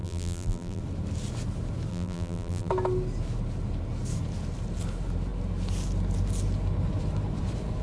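Car driving slowly along a narrow country lane: a steady low rumble of engine and road noise, with a short falling squeak about two and a half seconds in.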